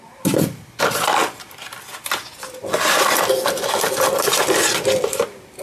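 Hands taking plastic accessories and cables out of a styrofoam packaging tray. A few sharp clicks and knocks come about half a second in, then a longer stretch of rustling, scraping and clicking.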